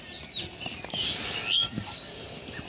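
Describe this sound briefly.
Birds chirping, and dry straw rustling as a dog and a person move over straw heaps.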